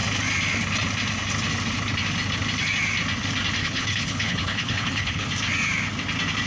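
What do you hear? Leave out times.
Tractor engine running steadily while pulling a straw rake, growing slightly fainter as it moves away.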